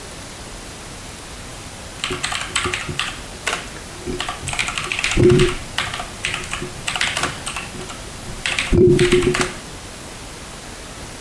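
Computer keyboard typing: a run of quick key clicks lasting several seconds, with two heavier keystrokes, one about halfway and one near the end.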